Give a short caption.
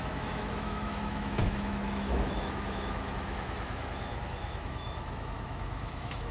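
A vehicle engine idling steadily with a low, even rumble, broken by a few sharp clicks or knocks.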